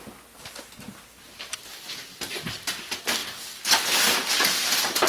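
Footsteps and small knocks of someone crossing a cluttered room. About three and a half seconds in, a loud, brief clattering rattle as slatted window blinds are pushed apart.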